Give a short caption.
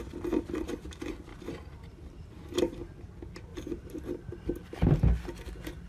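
Metal clinks and knocks from hand tools and the steel parts of an old Endo EWF-9 spring balance being dismantled.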